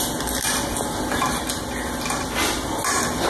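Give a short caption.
Irregular metallic clinks and knocks as a Holset VGT turbo actuator is handled and refitted on a metal workbench.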